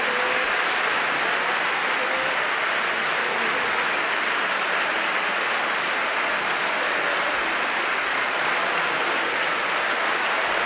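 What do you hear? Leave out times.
Long, steady applause from a packed parliamentary chamber: hundreds of members on their feet clapping in a standing ovation.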